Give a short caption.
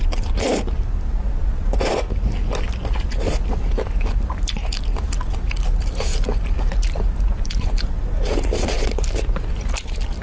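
Close-miked eating of thick noodles and tofu in spicy red sauce.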